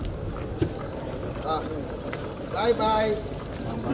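Outdoor ambience: a steady low rumble with people's voices, one voice louder about three seconds in.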